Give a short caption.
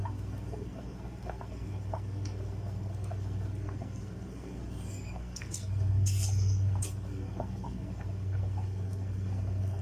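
A person eating cup noodles with chopsticks.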